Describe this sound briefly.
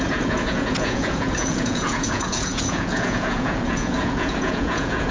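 A Carolina Dog and a collie play-fighting, panting heavily as they mouth at each other, with a few sudden sharp sounds scattered through the scuffle.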